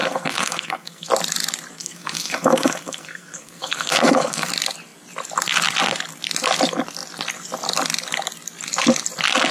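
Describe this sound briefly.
American goldfinches bathing in shallow water, beating their wings in it: repeated short bouts of splashing at irregular intervals.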